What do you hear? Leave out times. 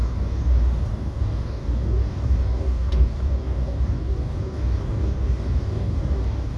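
Steady low rumble of an Amtrak Heartland Flyer passenger train rolling along the track, heard from inside the coach, with a few faint ticks.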